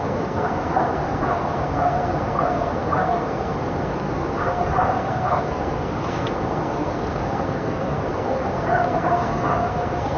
Тропа к Чертову стулу, Респ. Карелия, Россия - The Devils chair tract
The "Devil's chair" tract. You can hear the dogs barking, the forest rustling, the distant hum of the city. Day. Warm winter.